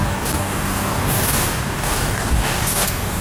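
Footsteps and camera-handling rustle: a few soft knocks and rustles, the loudest just before the end, over a steady low hum.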